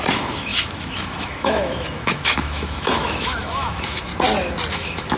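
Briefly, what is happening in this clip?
Tennis rally: sharp pops of the racket striking the ball.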